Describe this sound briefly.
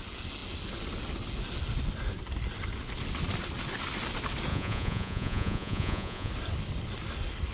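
Santa Cruz Megatower mountain bike rolling fast down a dirt and gravel trail, its tyres rumbling and rattling over loose stones in irregular knocks. Wind buffets the microphone throughout.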